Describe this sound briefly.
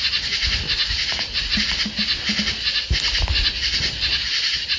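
A nature-sounds background track: a steady high-pitched chorus with animal sounds and scattered faint low knocks.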